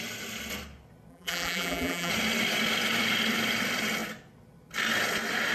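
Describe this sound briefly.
A gouge shearing the outside of a spinning yew-and-mahogany bowl blank on a wood lathe: a hissing, scraping cut in several passes, each stopping abruptly for a moment.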